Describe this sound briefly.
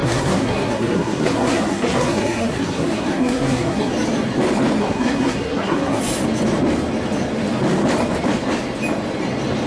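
Sagano scenic train running along the track, heard from aboard the carriage.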